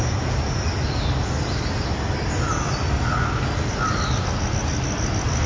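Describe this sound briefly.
Outdoor natural ambience.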